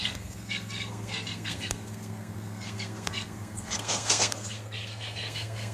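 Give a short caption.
Birds chirping in short repeated phrases in the background, over a low steady hum.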